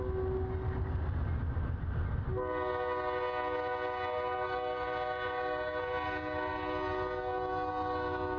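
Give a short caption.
Ferromex diesel locomotive's multi-chime air horn blowing one long, steady chord as the train pulls away, over the low rumble of the train.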